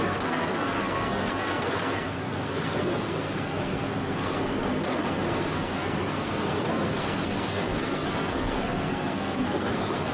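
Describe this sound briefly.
Hitachi Zaxis 490 excavator breaking up a concrete tunnel structure.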